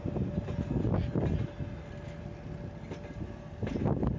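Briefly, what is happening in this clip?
Electric locomotive pulling a passenger train out slowly and passing close by.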